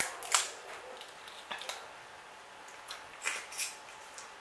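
Snow crab leg shells cracking and snapping as they are broken open by hand: a handful of short, sharp cracks spread through an otherwise quiet stretch.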